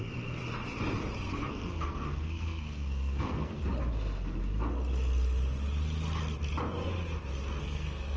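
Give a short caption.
A loaded diesel cargo truck's engine pulling under load as the truck climbs the steel loading ramp into a ferry.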